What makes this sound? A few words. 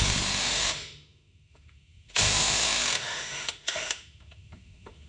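impact wrench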